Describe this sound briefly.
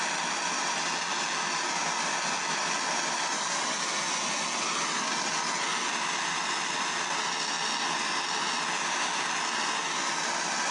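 Harris air-acetylene turbo torch with a size 4 tip burning with a steady, unbroken hiss, heating a buckle from underneath to bring it up to the temperature that melts hard silver solder.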